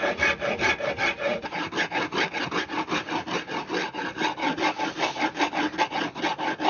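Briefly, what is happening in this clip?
Hand wood rasp scraping along a hickory axe handle in a steady run of quick, repeated strokes, shaping the handle down to size.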